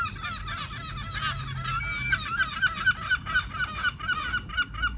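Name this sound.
bird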